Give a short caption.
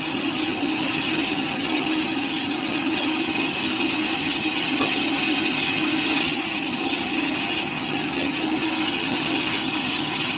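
Horizontal band sawmill cutting through a neem log: a steady, high-pitched machine noise of the running band blade and its motor, with a faint regular ticking.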